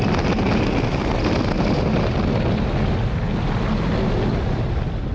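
Rushing wind buffeting an onboard microphone on a fast-moving roller coaster, a loud, steady roar of air with a heavy low rumble from the train.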